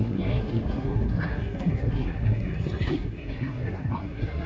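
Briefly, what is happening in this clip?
Trotro minibus engine droning with road noise, heard from inside the moving cabin, under passengers' chatter.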